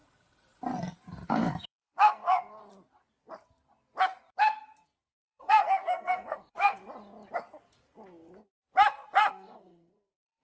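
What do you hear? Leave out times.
A big cat's rasping call.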